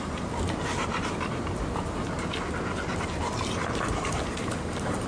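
Golden retrievers panting steadily, with scattered short clicks and splashes that grow thickest near the end.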